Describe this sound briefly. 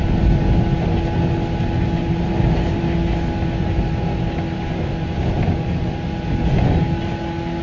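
Tractor-drawn ladder truck rolling, heard from inside its rear tiller cab.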